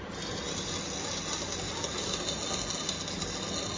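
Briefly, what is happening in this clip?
Electric arc welding: a steady sizzling hiss.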